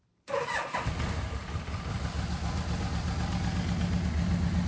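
1986 Yamaha Venture 1300's V4 engine starting: the starter cranks briefly about half a second in, the engine catches about a second in and then idles steadily, running while its four carburettors are balanced.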